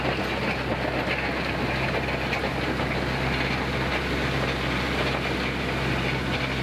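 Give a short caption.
RK 55 compact tractor's diesel engine running steadily as it drags a land plane over a gravel driveway, with the gravel scraping and crunching under the blades.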